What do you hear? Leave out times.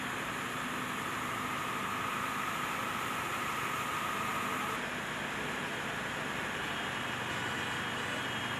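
Steady rushing noise of the rain-swollen stream running fast around bridge pillars and a pile of branches.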